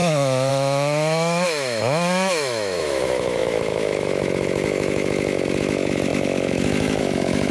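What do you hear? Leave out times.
Two-stroke chainsaw revving up and down a couple of times.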